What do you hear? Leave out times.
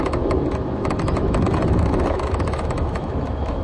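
Running noise of a train heard from inside the passenger car: a steady low rumble with dense, rapid clicking and rattling, swelling a few times.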